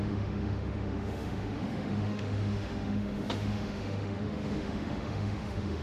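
Boat engine running steadily at trolling speed, a low hum under a wide rush of wind and water. One sharp click a little past the middle.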